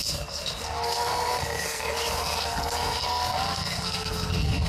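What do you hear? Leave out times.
Brush cutter engine running as its blade cuts through grass.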